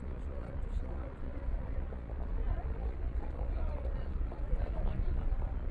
Footsteps, Very large number of tourists to and from after, Binaural recording, Zoom H6+ Soundman OKM II